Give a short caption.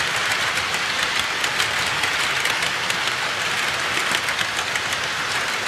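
HO-scale model freight cars rolling past on layout track, their small metal wheels making a steady, dense clicking rattle over the rails and joints.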